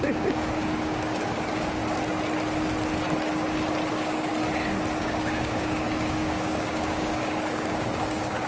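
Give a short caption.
Steady rush and splash of water from a splash pad's spray jets and falling water, over a constant low hum.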